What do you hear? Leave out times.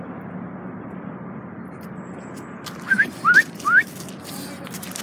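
Short, rising whistles.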